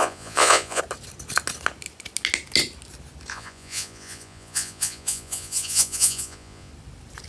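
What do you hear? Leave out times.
Small plastic toy containers being handled and opened by hand: scattered sharp clicks and scrapes of plastic lids and bodies.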